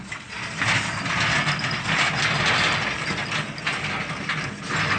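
Continuous rapid metallic clicking of a hand-worked lifting rig being operated to move the telescope's mirror cell.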